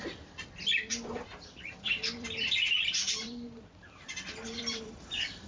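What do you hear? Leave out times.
Caged parrots chirping and squawking.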